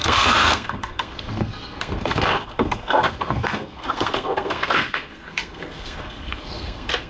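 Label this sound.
cordless drill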